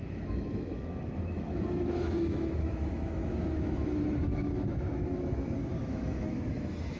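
Two coupled JR 115 series electric trains arriving at a station and rolling past close by. The wheels rumble on the rails, growing louder to a peak about three and a half to four and a half seconds in, with a faint steady whine in the middle.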